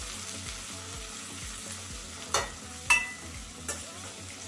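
Sliced onions sizzling as they fry in ghee and oil in a stainless steel kadhai, stirred with a steel ladle. The ladle clinks against the pan three times in the second half, one clink ringing briefly.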